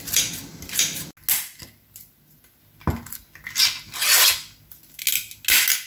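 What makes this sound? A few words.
kitchen scissors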